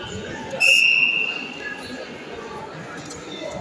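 A referee's whistle blown once about a second in, a single shrill blast that fades over about a second, signalling the start of a wrestling bout. Voices chatter in the hall beneath it.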